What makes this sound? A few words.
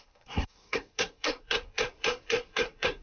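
mallet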